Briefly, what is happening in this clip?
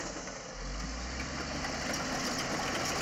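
Diesel engine of a Shantui SD16E crawler bulldozer running steadily as the dozer works the road with its blade.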